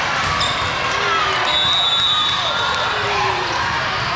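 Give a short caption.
Busy volleyball hall with several courts in play: a steady murmur of spectators and players, volleyballs being hit and bounced, and, several times, a short high whistle tone.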